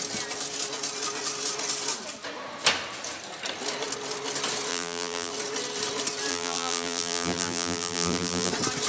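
Double-wire chain link fence making machine running: a steady mechanical drone with a held tone as the spiral forming blade turns, coiling wire into the mesh. The tone drops out for about a second, with one sharp click about three seconds in.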